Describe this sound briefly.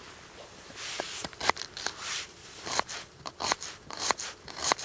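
Knife cutting and dicing an onion on a wooden cutting board: crisp cuts through the onion and knocks of the blade on the board, in irregular runs with short pauses between.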